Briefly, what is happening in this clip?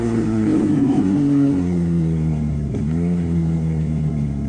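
Suzuki SV650X's 645 cc V-twin running loud through a Leo Vince slip-on exhaust with the baffle left out, the note rising and falling in pitch as the bike accelerates and rolls off through the bends. The note breaks off sharply and jumps in pitch several times.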